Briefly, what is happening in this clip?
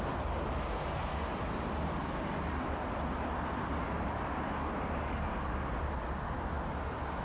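Steady road traffic noise: a continuous hum of cars and other vehicles passing on a busy city avenue.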